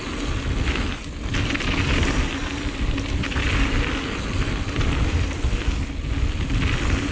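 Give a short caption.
Giant Reign mountain bike running fast down a dirt flow trail, heard through a GoPro Hero 7 Black's microphone: heavy wind rumble on the mic over continuous tyre noise on the dirt.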